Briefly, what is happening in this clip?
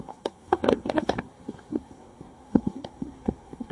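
Footsteps on a grassy trail: a string of irregular short knocks and crunches.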